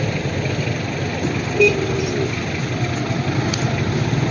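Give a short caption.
Cattle mooing at a livestock market.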